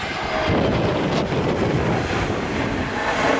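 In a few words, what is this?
airplane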